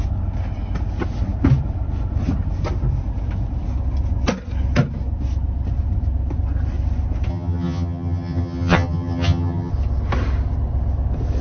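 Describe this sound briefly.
Classic Volkswagen bus camper's air-cooled flat-four engine idling, a steady low rumble heard from inside the cabin. Scattered clicks and knocks come as seat belts and interior fittings are handled.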